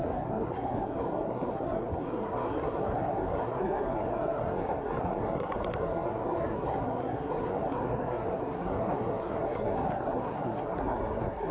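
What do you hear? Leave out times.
Steady road rumble and wind buffeting picked up by a camera on a road bike's handlebars while riding at speed, with a few sharp knocks and rattles.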